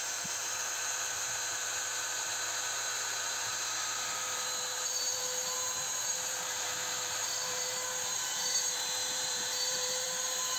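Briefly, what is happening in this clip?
Small CNC router spindle running at high speed with a steady whine, its fine engraving bit cutting into a clear acrylic block.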